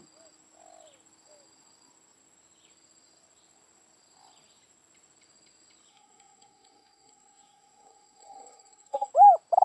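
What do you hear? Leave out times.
Spotted dove cooing.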